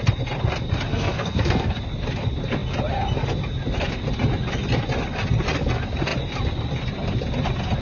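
A vehicle driving over a rough dirt track, heard from inside the cabin: a steady low rumble of engine and tyres, with frequent knocks and rattles as it bumps over the ruts.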